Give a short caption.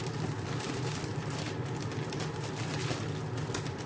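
Vegetable-and-sausage broth simmering in a nonstick pot on a gas stove: a steady hiss dotted with many small pops and crackles, over a steady low hum, with a couple of sharper clicks.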